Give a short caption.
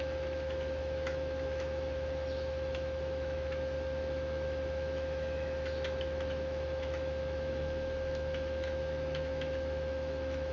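Scattered light computer-keyboard clicks as code is typed, over a loud steady hum with a constant mid-pitched tone.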